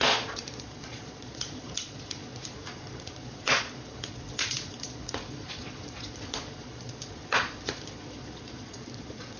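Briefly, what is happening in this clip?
Wood fire crackling in a fireplace.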